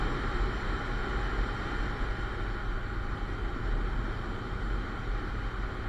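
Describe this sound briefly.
Motorcycle engine running at a steady cruising speed with wind and road rumble, heard from a camera mounted on the moving bike.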